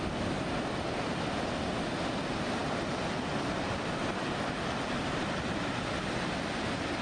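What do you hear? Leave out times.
Ocean surf breaking in a continuous wash, with wind noise on the microphone.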